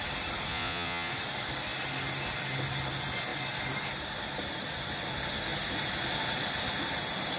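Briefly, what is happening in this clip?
Sawmill band saw running steadily and cutting through mango wood as a plank is fed past the blade: a continuous machine noise with a strong high hiss.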